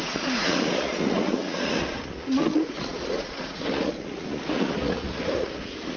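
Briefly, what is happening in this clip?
Wind buffeting the microphone of a skier moving downhill, mixed with skis scraping over packed snow.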